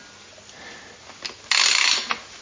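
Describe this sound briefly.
Metal clinks and ratchet clicks from a socket ratchet and bottom-bracket tool being worked and handled while fitting bottom-bracket cups, in several short, sharp bursts.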